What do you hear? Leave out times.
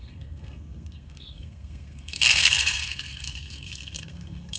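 Small birds chirping over a low steady outdoor rumble.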